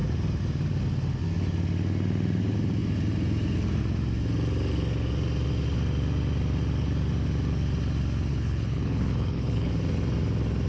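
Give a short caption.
Harley-Davidson Road King's Twin Cam 88 V-twin running under way.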